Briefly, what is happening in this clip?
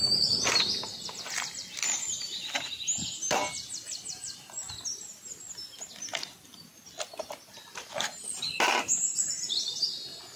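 Small birds chirping outdoors in short repeated calls.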